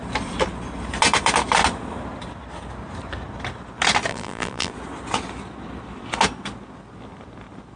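Sharp clicks and knocks from a TV power supply circuit board being handled and turned over, its board and metal heatsinks tapping against the surface it rests on. A quick cluster of loud clicks comes about one and a half seconds in, followed by single clicks spaced about half a second to a second apart, ending about six and a half seconds in.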